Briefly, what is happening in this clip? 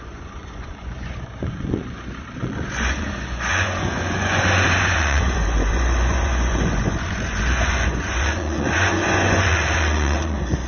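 Loaded dump truck's engine revving hard under load, with its rear wheel sunk in mud.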